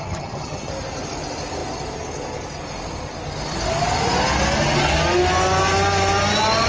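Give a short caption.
6.4 Power Stroke diesel with its PTO-driven Vanair air compressor engaged, running at idle.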